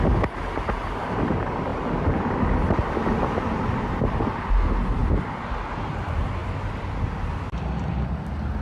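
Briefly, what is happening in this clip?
Outdoor noise from phone recordings: wind rumbling on the microphone over road traffic, with scattered clicks and knocks. The sound changes abruptly a few times where the clips are cut together.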